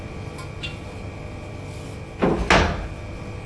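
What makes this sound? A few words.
wood knock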